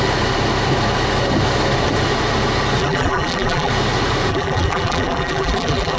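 Steady low roar of fast floodwater pouring over a road and washing it away, broken off for a moment near the end.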